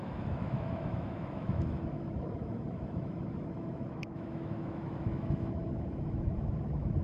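Wind buffeting the microphone in gusts over a steady low machine hum.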